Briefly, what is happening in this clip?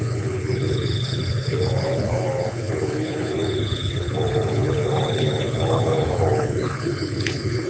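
Crickets and other insects chirping in repeated short trills over a steady high insect drone.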